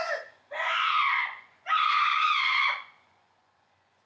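A child screaming in play: three long, high-pitched screams about a second each, the last the loudest.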